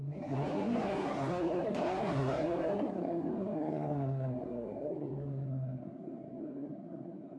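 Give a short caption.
Ford Mustang GT's 4.6-litre V8 revved with the car standing still, through an exhaust with its catalytic converters cut out and 3½-inch tips.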